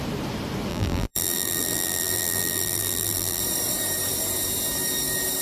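Steady hiss of recording noise, broken by a brief dropout about a second in, after which faint, steady high-pitched whining tones sit over the hiss.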